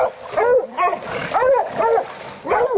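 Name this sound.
dog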